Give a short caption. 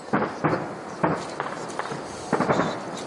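Fireworks shells bursting.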